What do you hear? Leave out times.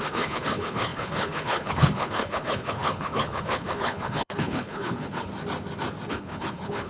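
Carrot being grated on a metal box grater.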